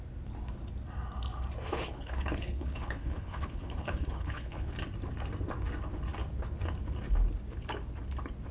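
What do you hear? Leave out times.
Close-miked eating of Chapagetti black-bean noodles: a run of wet chewing and smacking sounds.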